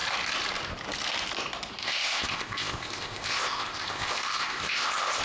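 A Boston terrier scuffling with plush dog toys on a fleece blanket right beside the microphone: a steady run of rustling, scratching and small clicks.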